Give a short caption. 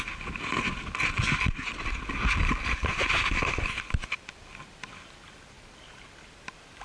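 Water sloshing and splashing against a waterproof action-camera housing held at the sea surface, muffled, with irregular knocks of the housing being handled.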